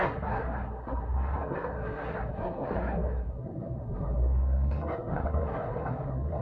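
Low, uneven rumble of heavy vehicles, with a rougher grinding noise above it that swells and fades several times.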